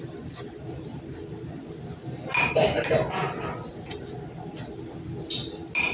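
Metal spoon clinking against a glass bowl while scooping chicken filling: two sharp clinks close together about two seconds in, and a third near the end.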